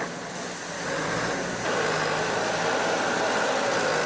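Fire hoses spraying water in a steady hiss, over an engine running steadily; the sound changes character about two seconds in.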